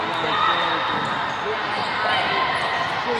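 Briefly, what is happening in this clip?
An indoor volleyball match in a large gym: the ball is struck and hits the court, with players' and spectators' voices over the top.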